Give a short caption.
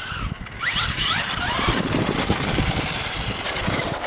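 Brushless electric motor of an FS Racing Victory X RC monster truck whining, rising and falling in pitch as the truck speeds up, slows and passes several times.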